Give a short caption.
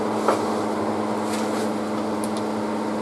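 Steady hum and hiss with a few faint clicks.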